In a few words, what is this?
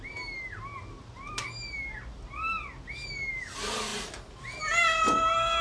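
cat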